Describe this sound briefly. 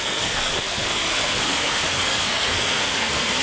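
Small waterfall cascading over boulders: a loud, steady rush of falling water.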